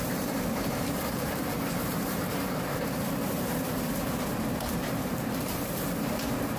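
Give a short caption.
Steady low mechanical rumble, even and unbroken.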